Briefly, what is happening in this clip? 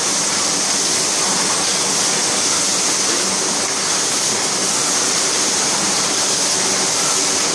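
Rigid-box-making machines and conveyors running on a factory floor: a loud, steady mechanical din with no clear rhythm and no distinct strokes.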